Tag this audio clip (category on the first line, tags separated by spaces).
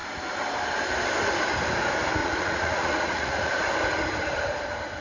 Soundscapes > Urban
field-recording Drive-by Tram